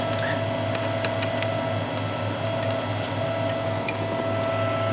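MendelMax 3D printer running mid-print at slowed speed, its stepper motors making a steady whine over a pulsing low hum, with a few faint clicks.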